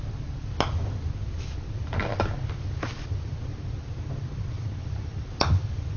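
Maltby Moment XI mallet putter striking a golf ball twice, first a Srixon Q-Star and then a Titleist Pro V1, each a short sharp click, with the second the louder. About a second and a half after each strike comes a softer clatter as the ball reaches the cup.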